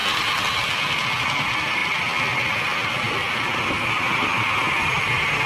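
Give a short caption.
HO scale model trains running on the layout's track, giving a steady mechanical running noise of wheels on rail and small motors.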